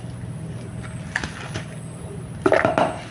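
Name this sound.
spoon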